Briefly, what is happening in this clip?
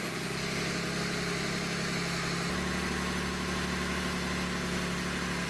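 Crawler bulldozer diesel engines running steadily under load.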